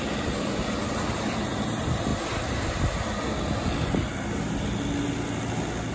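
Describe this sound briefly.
Sumitomo excavator's diesel engine and hydraulics running steadily under load while its five-finger grapple tears down brick walls and roof timbers. Scattered crashes and scrapes of falling bricks and timber come through.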